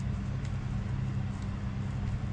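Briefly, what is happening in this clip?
A steady low machine hum made of several held tones, with faint, scattered scratchy ticks from a paintbrush spreading PVC glue over a plastic mounting pad.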